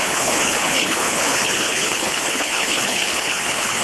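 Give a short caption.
Steady, even rush of falling water: a small waterfall pouring down a rock face and spraying and dripping onto the rocks of the river bed, recorded on a VHS camcorder.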